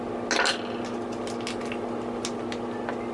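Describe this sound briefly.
A fork and a wire whisk stirring a wet batter in a glass mixing bowl, clinking and scraping against the glass.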